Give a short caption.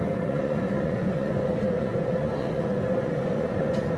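Large aluminium stockpot of crawfish-boil water at a hard rolling boil with potatoes in it, a loud, steady rumbling churn of bubbling under the cooker's heat.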